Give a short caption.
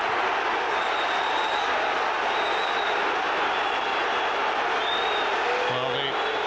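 Football stadium crowd.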